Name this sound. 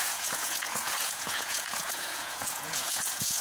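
puppy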